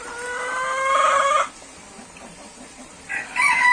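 Rooster crowing: one long crow that rises slightly in pitch for almost two seconds, then after a pause a second, higher-pitched crow starts near the end.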